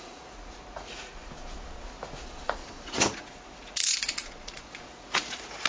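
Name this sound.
plastic wrapping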